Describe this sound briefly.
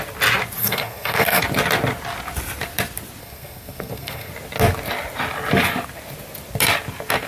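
Plastic K'nex rods and connectors being handled and fitted together on a wooden table: irregular light clicks and taps.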